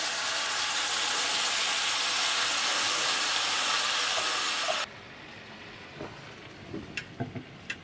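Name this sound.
frying pan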